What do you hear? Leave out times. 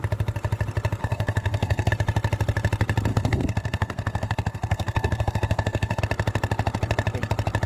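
Small motorcycle engine idling steadily, heard close at its exhaust muffler.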